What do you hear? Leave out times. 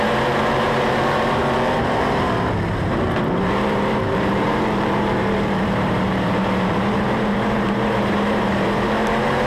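IMCA Sportmod dirt-track race car's V8 engine, heard from inside the cockpit.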